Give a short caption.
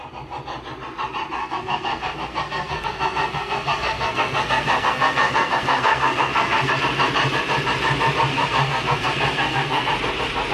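OO gauge model goods train running past, a WD 2-8-0 locomotive hauling a rake of mineral wagons: a rapid, steady clatter of small wheels on the track.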